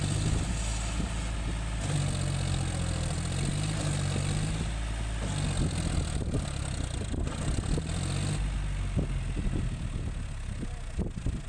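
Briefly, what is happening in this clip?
John Deere 5042D tractor's three-cylinder diesel engine running hard under load, its pitch rising and falling, as it strains to pull a loaded trolley out of deep mud.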